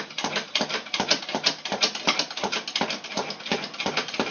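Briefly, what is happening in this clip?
Speed bag being punched, the bag drumming against its wooden rebound board in a fast, steady rhythm.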